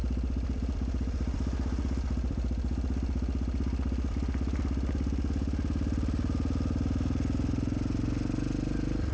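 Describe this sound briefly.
Off-road motorcycle engine running steadily while riding along a gravel road, its note rising and dipping a little with the throttle.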